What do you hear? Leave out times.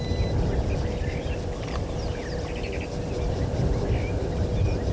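Wild birds calling with scattered short chirps and quick trills, over a steady low outdoor rumble.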